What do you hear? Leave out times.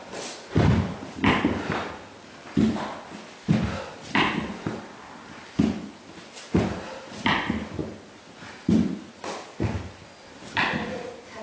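A person doing burpees on a hardwood floor.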